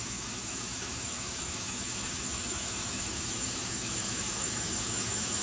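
Kitchen faucet running a steady stream of water into a stainless steel sink, a constant rushing splash that grows slightly louder.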